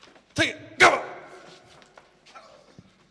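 Two short, loud shouts about half a second apart, each dropping in pitch, with quieter movement noise around them.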